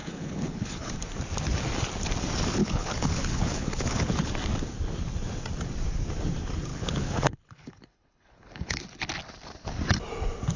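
Skis running and turning through deep snow with wind buffeting the camera microphone, a dense rough rush. About seven seconds in it cuts out suddenly to near silence for a moment, then comes back with scattered clicks and knocks.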